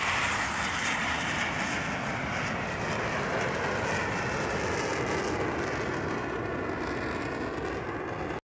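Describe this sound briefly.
Loud jet roar of a Blue Angels F/A-18 Hornet passing over.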